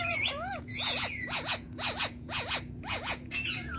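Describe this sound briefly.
Indian ringneck parakeet vocalizing in repeated bursts of short squawks and chatter with quick rising and falling pitch glides, mixed with quick runs of sharp clicks.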